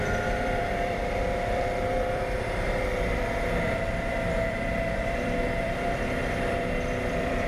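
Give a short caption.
Caterpillar 769C haul truck's diesel engine running steadily as the truck drives, heard from inside the cab.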